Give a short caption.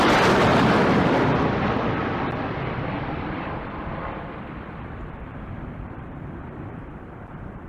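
Low-flying jet aircraft passing over.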